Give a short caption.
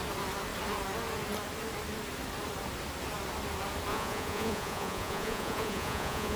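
Buckfast honey bees buzzing at the hive entrance as they fly in and out, a steady hum of wingbeats that wavers in pitch as single bees pass close.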